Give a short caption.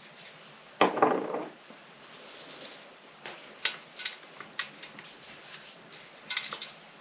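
Small ceramic dishes knocking and clinking against a wooden tabletop as they are handled.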